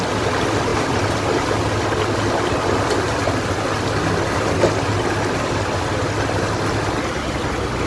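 Water pouring and gushing out of a sunken wooden boat's hull as a crane lifts it clear, with a truck engine running steadily underneath. A single knock about four and a half seconds in.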